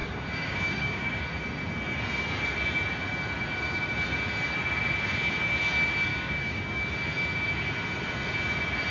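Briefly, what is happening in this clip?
Electric motor and propeller of a low-flying camera drone, heard from on board: a steady high whine over a rushing noise.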